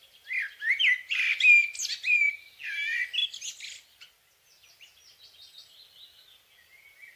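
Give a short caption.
Songbirds singing.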